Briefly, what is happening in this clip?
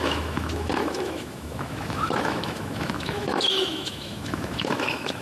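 Tennis rally: a serve.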